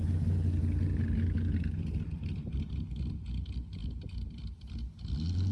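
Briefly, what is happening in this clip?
Vintage convertible's engine running with a deep, steady rumble as the car pulls slowly away across the grass.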